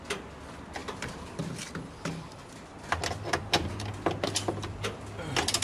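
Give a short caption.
Socket wrench clicking and metal knocking as the bolts of a washing machine's motor bracket are tightened. The clicks come in two bursts.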